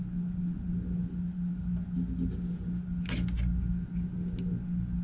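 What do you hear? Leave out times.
Steady low hum of room tone under faint rustles and light taps as a clear acrylic ruler and a marker pen are moved over fabric strips on a cutting mat.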